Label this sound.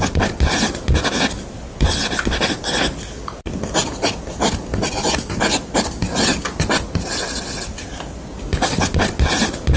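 pen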